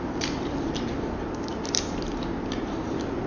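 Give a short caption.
Close-up eating sounds: chewing and mouth smacks on boiled shrimp, with shrimp shells cracked and peeled by hand, making a stream of small irregular clicks and crackles over a steady background hum.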